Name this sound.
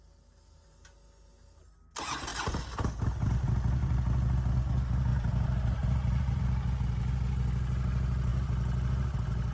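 motorcycle engine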